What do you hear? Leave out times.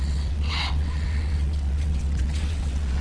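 Shih Tzu panting heavily.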